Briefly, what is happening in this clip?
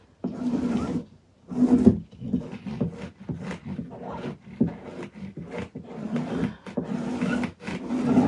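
Squeegee scraping chalk paste across a silkscreen stencil on a burlap board, in many short, uneven back-and-forth strokes with brief pauses.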